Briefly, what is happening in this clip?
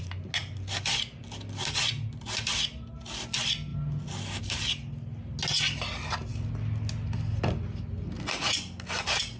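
Small paring knife slicing through a red onion on a ceramic plate.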